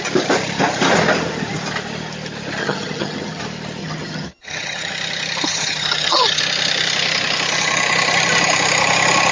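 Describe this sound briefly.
Massey Ferguson 1035 DI tractor's three-cylinder diesel engine running steadily at low revs as it pulls its trailer along a rough track.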